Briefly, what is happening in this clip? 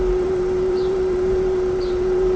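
A steady pure tone held at one middle pitch, with no change in level.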